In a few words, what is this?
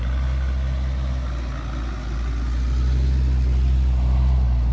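SUV engine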